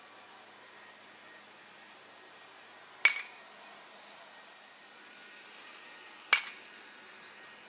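A baseball bat, most likely a metal bat, hitting pitched balls twice, about three seconds apart: two sharp, ringing pings during batting practice.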